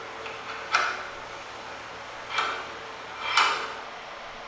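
Three short wooden knocks, a second or so apart, as pieces of the scrap-wood vise are handled.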